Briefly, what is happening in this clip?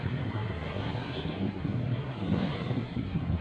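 Wind buffeting the microphone of a phone on a moving bicycle: a loud, uneven low rumble over a steady rush of road noise.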